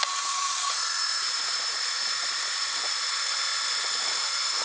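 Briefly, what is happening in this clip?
Parkside PTBM 710 A1 bench drill press running at about 500 rpm, its bit drilling into a steel flat bar.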